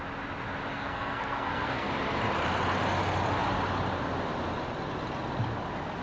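1971 Ford Mustang Mach 1 driving past, its engine and tyre noise swelling to a peak about two to three seconds in, then easing off.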